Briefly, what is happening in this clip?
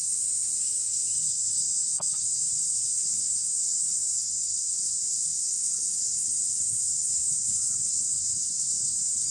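Cicadas singing in the trees: a steady, high-pitched shrill drone with no breaks.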